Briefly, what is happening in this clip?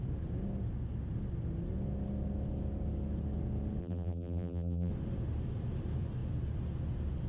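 Cabin sound of a BMW 640d's twin-turbo diesel straight-six at about 200 km/h on the motorway: a steady, loud low rumble of road and wind noise.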